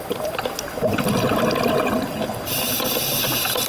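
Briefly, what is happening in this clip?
Scuba diver breathing through a regulator underwater.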